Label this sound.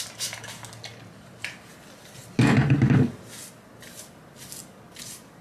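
spray bottle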